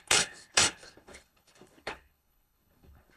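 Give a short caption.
Metal tool knocking on a combine header's steel auger drum: about five sharp ringing clanks in quick succession as its round access cover is worked loose.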